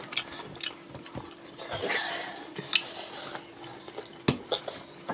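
Scattered light clinks and taps of hands and fingers against ceramic plates and a soup bowl while eating fufu and egusi soup by hand. A faint steady hum runs underneath.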